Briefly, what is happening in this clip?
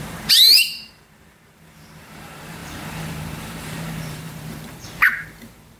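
Female green leafbird (cucak hijau) calling.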